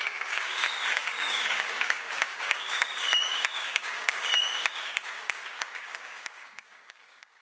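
Audience applauding, with a few cheers rising above the clapping, fading out over the last couple of seconds.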